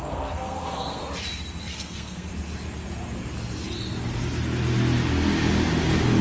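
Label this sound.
kitten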